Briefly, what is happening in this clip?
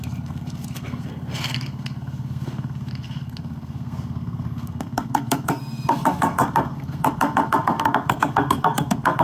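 Steel bicycle chain handled with occasional single clinks of its links.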